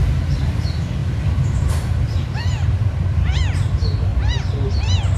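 Newborn kittens mewing: a few faint high squeaks at first, then four louder, high cries that rise and fall in pitch, from about two seconds in. A steady low rumble runs underneath.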